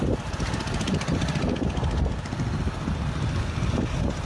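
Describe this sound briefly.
Riding on a motorcycle: wind rushing over the microphone, with the bike's engine and street traffic underneath.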